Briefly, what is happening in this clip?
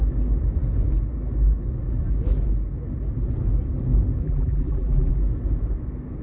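Car driving along an avenue, heard from inside the cabin: a steady deep rumble of engine and tyre noise on the road, rising and falling slightly.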